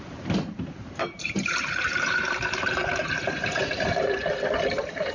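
Brown rice vinegar poured from a small glass jar into a large glass mason jar, a steady splashing fill that starts about one and a half seconds in. Two short knocks come just before the pouring begins.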